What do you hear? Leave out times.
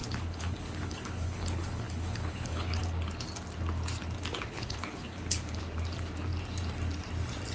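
Cats and kittens eating from plastic bowls: scattered soft clicks and smacks of chewing.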